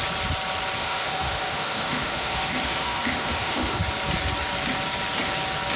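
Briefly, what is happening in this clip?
Water tanker truck's spray system running: a steady hiss of water jetting from the roof-mounted water cannon and the rear spray bar, over a steady mechanical whine from the truck's pump machinery.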